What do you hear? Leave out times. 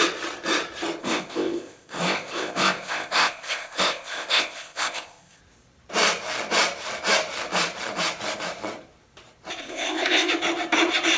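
Hand-sawing a wooden dovetail joint: a backsaw cuts down the lines in runs of quick strokes.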